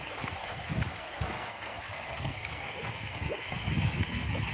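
Water splashing and churning as a crowd of caged fish thrash at the surface for floating pellet feed: a steady wash of water with many small, irregular splashes.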